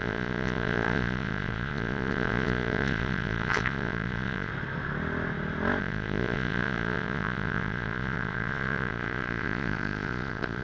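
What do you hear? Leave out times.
KTM 450 dirt bike's single-cylinder four-stroke engine revving up and down, rising and falling with the throttle and gear changes while riding on a rough dirt track.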